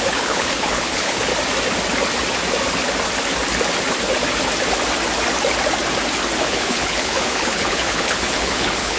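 Shallow rocky mountain stream running over stones: a steady rushing trickle, with a faint tick or two.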